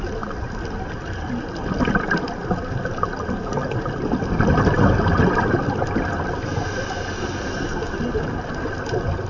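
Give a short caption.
A scuba diver's breathing, heard underwater: the regulator and exhaled bubbles.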